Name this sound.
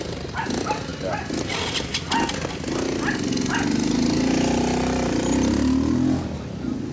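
engine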